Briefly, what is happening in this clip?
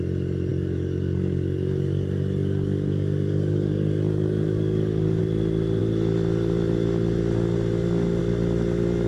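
Motorcycle engine pulling steadily in one gear.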